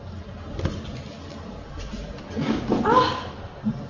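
A brief human voice sound, short and wordless, about three seconds in. Before it there are a sharp knock a little under a second in and faint handling and shuffling noise, as if someone is moving things on a desk.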